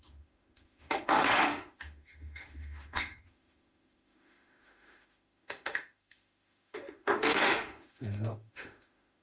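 Plastic clicks and clatter of a Husqvarna 435 II chainsaw's air filter cover and filter being taken off and handled. There are two louder bursts of rattling, one about a second in and one near the end.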